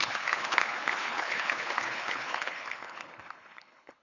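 Audience applauding, the clapping thinning out near the end and then cutting off.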